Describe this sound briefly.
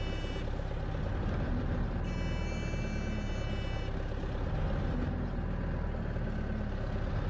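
Truck engine running steadily at idle.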